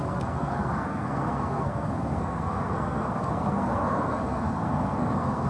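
Steady outdoor background noise, low and even, with no distinct events.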